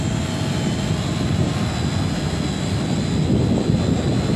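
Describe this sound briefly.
Eachine E520s quadcopter's propellers whining steadily as it hovers in place under GPS position hold, with wind rumbling on the microphone.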